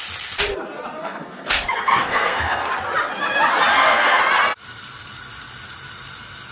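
Sliced tomatoes and onions sizzling in a frying pan. About half a second in, an inserted film clip of about four seconds cuts across it: a sharp smack, then a person's vocal outburst. After that comes a steadier, quieter sizzle from the pan under its glass lid.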